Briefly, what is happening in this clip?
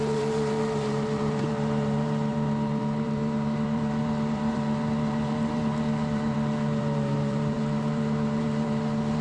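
Outboard motor of an inflatable boat running under way at a steady speed.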